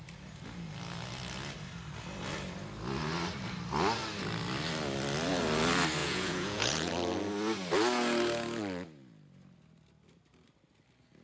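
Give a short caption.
Supermoto motorcycles' single-cylinder four-stroke engines revving hard, the pitch climbing and falling again and again as the riders work the throttle and shift through corners.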